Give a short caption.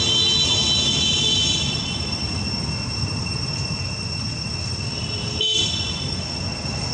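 Outdoor ambience.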